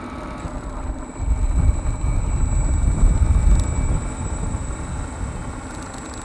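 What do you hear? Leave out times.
Low rumbling noise with a faint steady whine through most of the clip.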